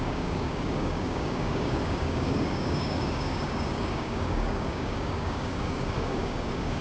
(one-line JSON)
{"title": "vancouver, canada line, marine drive station", "description": "going to work early morning", "latitude": "49.21", "longitude": "-123.12", "altitude": "14", "timezone": "Europe/Berlin"}